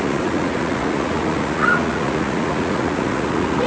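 Steady outdoor background noise in woodland. A brief chirp-like call comes about two seconds in, and a short gliding call comes near the end.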